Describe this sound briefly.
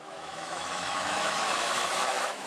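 Rally SUV's engine running at high revs on a gravel stage, with the hiss of tyres and gravel spray.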